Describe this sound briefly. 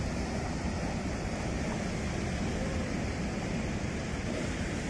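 A waterfall pouring over rock ledges: a steady rush of falling water, with wind buffeting the microphone.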